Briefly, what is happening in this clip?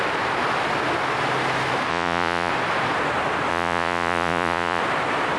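A FlowRider surf simulator's thin sheet of pumped water rushing up the ride surface, a loud, steady, unbroken rush of water.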